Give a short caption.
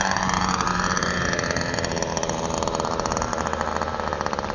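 Small engine of a radio-controlled model flying saucer.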